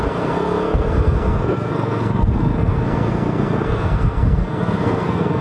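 KTM RC motorcycle's single-cylinder engine running in low gear as the bike crawls over a rocky dirt trail, its rumble rising and falling with the throttle.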